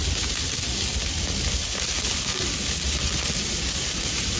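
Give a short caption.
Chicken drumsticks, sausages and lamb chops sizzling quietly on a charcoal grill over hot coals, with scattered small pops and crackles.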